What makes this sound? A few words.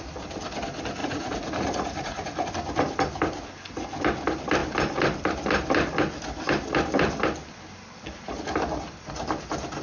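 food preparation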